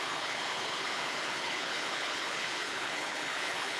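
Kitchen exhaust vent fan running with a steady, even airy noise.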